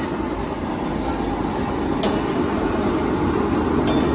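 Steady roar of gas stove burners flaming under clay handi pots, growing slightly louder, with a couple of short clinks about two and four seconds in.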